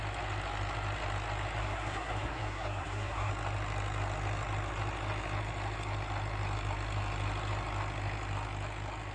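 Fiat 480 tractor's diesel engine running steadily under load as it pulls a tillage implement across a field, a continuous low drone that fades near the end.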